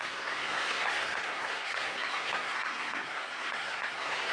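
A crowd applauding: many people clapping steadily.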